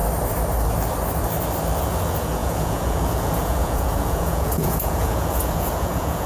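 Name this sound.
knocks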